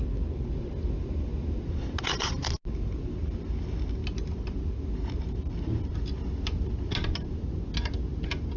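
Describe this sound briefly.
Small metal lathe parts and tools being handled, giving scattered clicks and clinks.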